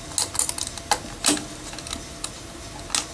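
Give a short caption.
Small irregular clicks and taps of fingers and copper wire working the terminal screws of a plastic lampholder.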